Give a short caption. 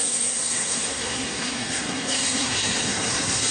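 Diesel freight locomotives running past with a deep steady drone.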